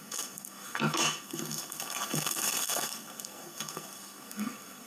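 Plastic and foil blind-bag toy packaging crinkling as it is handled, loudest about a second in and dying away after about three seconds.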